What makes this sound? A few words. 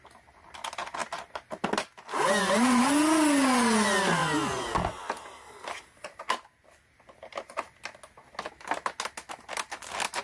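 toy blaster motor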